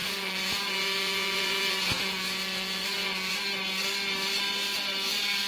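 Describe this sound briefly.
An automatic MIG welding arc burns steadily as the machine's torch welds an outlet neck onto a steel air-tank dome.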